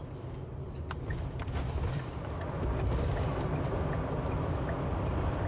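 Engine and road noise heard from inside a vehicle's cab as it climbs a freeway on-ramp and merges: a steady low rumble that grows louder about halfway through.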